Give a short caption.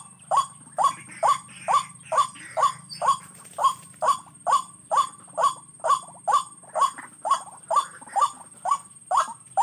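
White-breasted waterhen (ruak-ruak) call used as a trapping lure.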